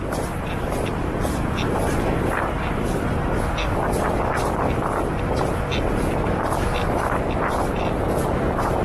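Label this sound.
footsteps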